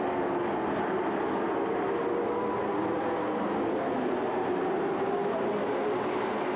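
Several dirt-track race trucks' engines running loud and steady as the field circles the track, their overlapping engine notes wavering together.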